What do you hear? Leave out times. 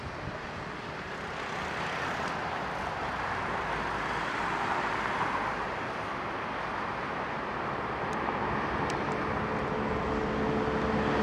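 The turboprop engines and propellers of a small twin-turboprop aircraft landing. The sound grows steadily louder as the plane comes in over the runway.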